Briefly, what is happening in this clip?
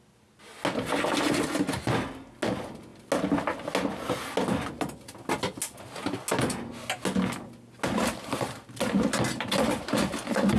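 Hammer blows on a Sony subwoofer's pressed-wood cabinet, with repeated irregular strikes and the board cracking and breaking apart as it is smashed open to free the woofer and its magnet.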